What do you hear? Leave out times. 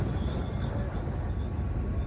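Tank engine and steel tracks running as the tank drives through a shallow river, with water rushing and splashing around the hull.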